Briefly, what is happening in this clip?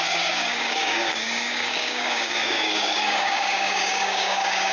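Hand-held immersion (stick) blender running steadily in a tall glass beaker, emulsifying egg yolks, oil, mustard and basil leaves into a basil mayonnaise. Its motor note shifts slightly in pitch a couple of times.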